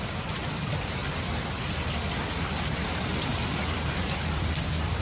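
Heavy rain falling steadily, a dense even hiss of the downpour, with a low steady hum underneath that grows a little stronger toward the end.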